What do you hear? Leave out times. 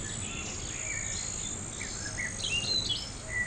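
Outdoor riverside ambience.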